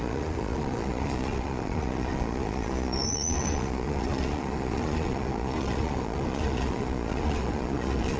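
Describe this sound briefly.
Class 33 diesel-electric locomotive and its train passing close, the engine running under a high, steady wheel squeal.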